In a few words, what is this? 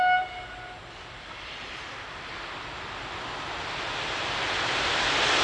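freight train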